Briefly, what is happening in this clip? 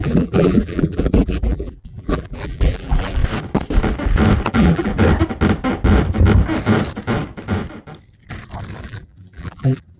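Cardboard shipping box and packing material scraping, crinkling and knocking as a tripod is unpacked and lifted out.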